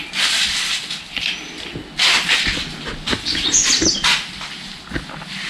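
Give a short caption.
Footsteps and clothing rustle on a gritty earthen floor, coming as irregular scuffs and knocks.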